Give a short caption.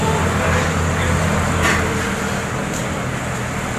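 Steady low hum of a busy street stall, with a few light clicks and clatters.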